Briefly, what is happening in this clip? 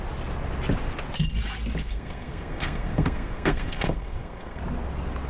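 Steady low hum of a small fishing boat with frequent knocks and clatter of handling on board.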